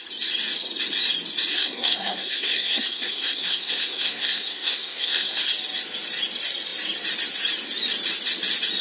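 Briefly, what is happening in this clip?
Small birds chirping.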